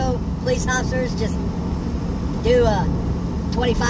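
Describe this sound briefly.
Steady engine and road drone inside a semi-truck cab at highway speed, with a person's voice over it throughout.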